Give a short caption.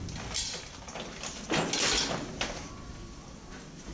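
Steel scaffold tubes and perforated steel scaffold decks clanking and knocking together as they are handled and set in place, in many irregular metallic strikes.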